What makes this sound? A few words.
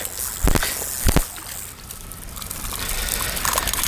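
wind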